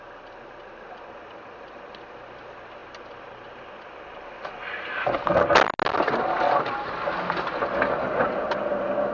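Steady road noise from a car on a wet road. About five and a half seconds in comes a loud crash as the car collides with another car. Louder road and traffic noise follows.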